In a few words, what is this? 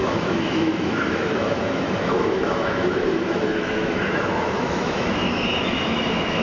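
train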